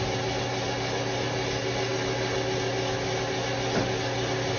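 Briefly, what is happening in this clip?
Steady electrical and mechanical hum of a powered-up Haas SL-30 CNC lathe: a low drone with a few steady higher tones over a hiss, and a few faint knocks along the way.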